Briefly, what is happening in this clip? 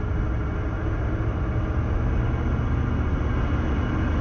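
Vehicle driving on a paved road.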